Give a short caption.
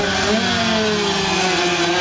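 Vintage racing motorcycles running hard around a short circuit, several at once. Their engine notes repeatedly rise through the gears and drop as they pass and slow for the bends.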